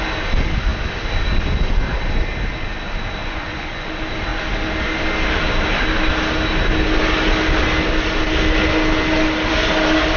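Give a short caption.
Boeing 777-200ER's twin turbofan engines running at low thrust as the airliner taxis, a steady jet whine over a broad roar.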